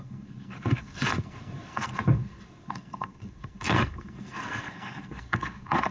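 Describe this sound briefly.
Hand disassembly of a Makita HR2400 rotary hammer's chuck: irregular clicks, knocks and rustles of plastic and metal parts being handled and taken off.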